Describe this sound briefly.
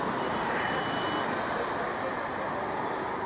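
Riding a scooter through dense city traffic: the steady run of its small engine under road and traffic noise, with short high horn beeps several times.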